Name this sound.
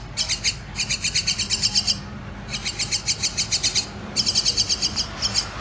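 myna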